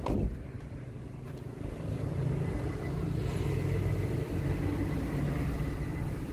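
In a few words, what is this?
car door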